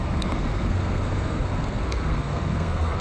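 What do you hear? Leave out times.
Loud steady street noise on a rainy day: a low rumble with an even hiss over it and a few faint clicks.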